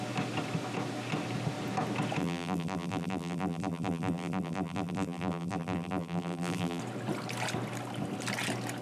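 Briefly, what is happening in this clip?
Vintage Kenmore belt-drive top-load washer.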